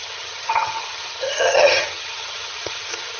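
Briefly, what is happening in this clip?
A few light clinks and knocks of a spoon against a cut-glass tumbler, the first one ringing briefly, over a steady hiss.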